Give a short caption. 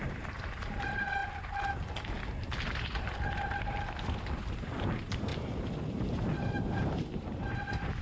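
Mountain bike on plus-size 27.5+ tyres rolling fast downhill over a rough dirt trail, with wind rushing over a helmet-mounted GoPro and steady rumble and knocks from the bike over bumps.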